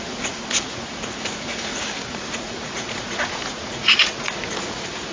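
Two-week-old Soft Coated Wheaten Terrier puppies giving scattered short, high squeaks as they crawl about. The loudest is a quick pair of sharp squeaks a little past halfway.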